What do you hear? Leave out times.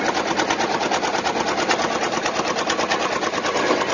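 Boat's diesel engine running steadily with a rapid, even knocking.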